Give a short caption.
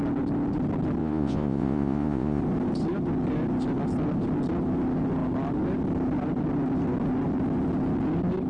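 Moto Guzzi V35's air-cooled V-twin engine running under way on a climb, heard from the rider's position with wind rush.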